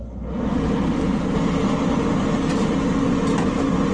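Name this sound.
gas torch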